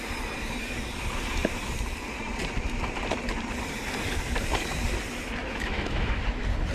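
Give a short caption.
Specialized Stumpjumper mountain bike rolling fast down a dry dirt singletrack: a steady tyre rumble with wind buffeting the microphone, and a few sharp clicks and rattles from the bike over the bumps.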